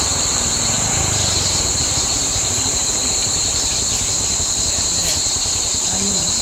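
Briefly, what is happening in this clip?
Steady high buzzing of an insect chorus in roadside jungle.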